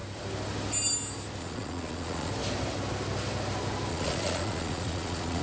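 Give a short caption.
Hand tools working on the bolts of an outboard's lower unit: a few light metal clicks.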